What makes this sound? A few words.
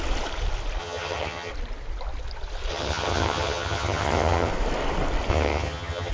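waves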